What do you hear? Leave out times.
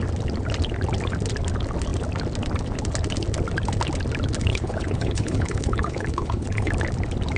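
A cauldron of liquid bubbling steadily, mixed with many small scattered pops and crackles from the fire beneath it.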